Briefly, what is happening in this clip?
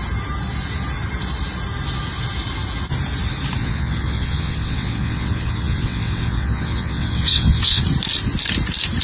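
Aerosol spray paint can hissing as paint goes onto the wall.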